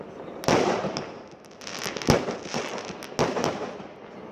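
Aerial fireworks bursting: a run of sharp bangs about a second apart, with crackling between them.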